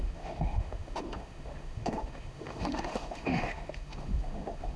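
Irregular knocks and thumps on a fishing boat's deck as a large blue catfish is carried to the gunwale and lowered into the water, then water splashing near the end as the fish is released.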